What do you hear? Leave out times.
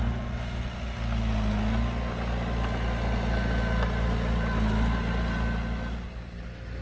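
Heavy earthmoving diesel engine running, its note dipping and recovering several times as the load changes.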